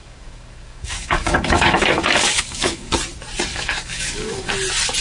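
A loose sheet of paper being folded and handled, crinkling and rustling in a run of sharp, irregular crackles that starts about half a second in.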